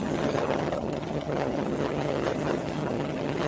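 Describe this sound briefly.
Heavy wind buffeting the microphone of a camera on a mountain bike riding fast over a dirt trail, with frequent rattles and knocks from the bike on the rough ground.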